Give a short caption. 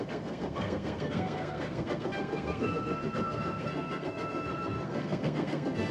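A small bubble-canopy helicopter running on the ground with its main rotor turning: a rapid, steady chopping and engine clatter.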